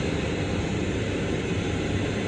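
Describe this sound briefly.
Steady drone of plant machinery with a low hum, and one short, high-pitched cat meow late on.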